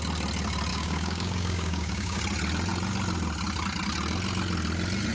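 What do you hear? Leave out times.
1994 Chevrolet Cavalier's engine running close by with a steady, loud drone as the car pulls up and sits beside the listener.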